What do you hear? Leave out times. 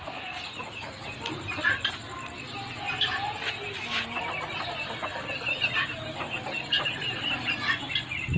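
Guinea fowl calling.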